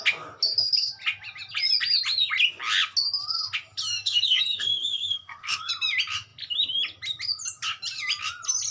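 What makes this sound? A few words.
magpie-robin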